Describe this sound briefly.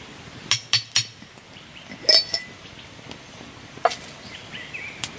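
Small camp cups and containers being handled.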